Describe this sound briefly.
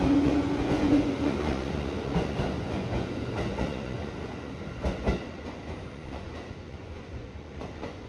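A 211 series electric multiple unit pulling away from a station platform. Its motors whine, rising in pitch as it gathers speed, and its wheels clack over rail joints.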